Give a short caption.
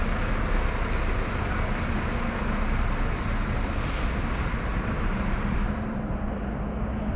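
Road traffic on a city street: engines of passing cars and buses running in a steady rumble.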